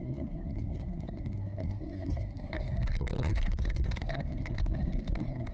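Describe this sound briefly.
Steady rumble and rattle of a bicycle towing a child trailer along a street.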